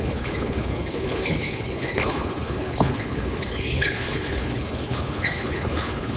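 Badminton rally: rackets striking the shuttlecock with sharp cracks, one much louder hit a little over two and a half seconds in, and shoes squeaking on the court floor several times.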